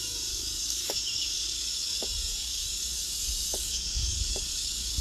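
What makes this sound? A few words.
insects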